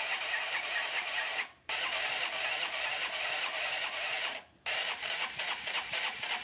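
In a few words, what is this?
scooter starter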